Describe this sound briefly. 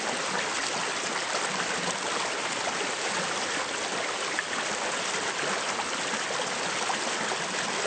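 Shallow river water rushing and splashing over rocks in a small rapid: a steady, even rush of water.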